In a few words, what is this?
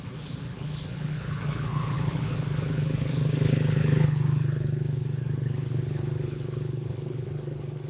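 vehicle engine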